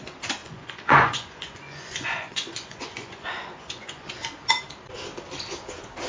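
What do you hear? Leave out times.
Tableware clinking during a meal: a string of light clicks and taps of utensils against bowls.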